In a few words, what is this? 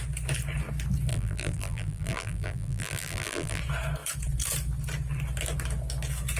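chip bag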